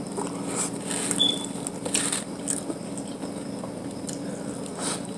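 A person eating crawfish and shrimp close to the microphone: faint chewing and mouth smacking with a handful of soft clicks, over a low steady hum.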